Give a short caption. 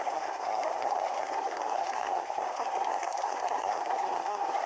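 Bicycle rolling along a paved road, heard through a bike-mounted GoPro camera.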